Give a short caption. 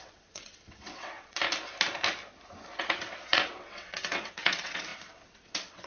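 Wired in-ear earphones being handled.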